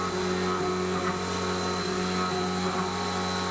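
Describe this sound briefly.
Haas CNC mill running while machining a muzzle brake, with flood coolant spraying onto the part. It makes a steady machine hum with a thin, constant high whine.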